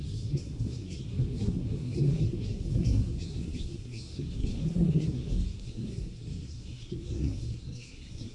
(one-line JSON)
{"title": "Coomba Park NSW, Australia - Storm Brewing Birds", "date": "2015-12-16 14:16:00", "description": "A storm brewing with bird sounds in Coomba Park, NSW, Australia.", "latitude": "-32.24", "longitude": "152.47", "altitude": "16", "timezone": "Australia/Sydney"}